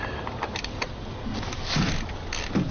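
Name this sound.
ratchet wrench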